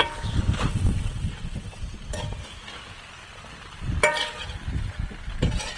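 Potatoes and vegetables stirred in hot oil in a large pan, frying, with a metal utensil knocking and scraping against the pan several times, a couple of the knocks ringing briefly.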